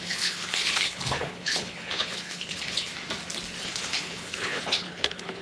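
People eating at a table: faint chewing and mouth sounds with scattered small clicks and crackles, over a steady low hum.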